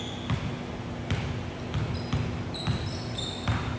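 A basketball is dribbled on a hardwood gym floor, about six bounces at an uneven pace. Short high squeaks, likely sneakers on the court, come between some of the bounces.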